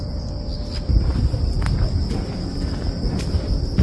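Insects chirring in a steady, unbroken high-pitched drone. From about a second in, a louder low rumble and light footfalls on a dirt path join it.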